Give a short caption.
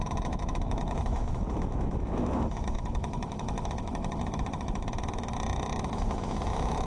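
Go-kart engine running as the kart pulls away and laps the track, heard close up from a camera mounted on the kart.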